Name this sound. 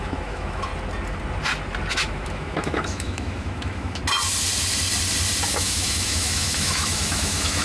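frying food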